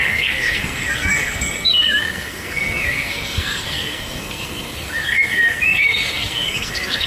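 Woodland songbirds singing: a dense run of overlapping chirps and short whistles, fading out near the end.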